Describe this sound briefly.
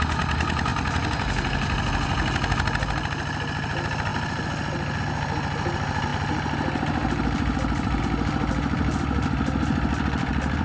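Single-cylinder diesel engine of a two-wheel walking tractor running steadily under load as it pulls a loaded trailer through paddy mud.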